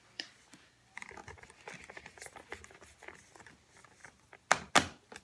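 Soft cloth rubbing and small taps as a plastic baby doll is wiped with a washcloth, with two sharp knocks close together near the end.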